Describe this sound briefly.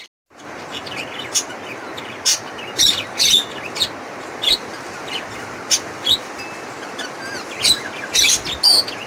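A flock of small aviary parrots, budgerigars among them, chirping and chattering densely.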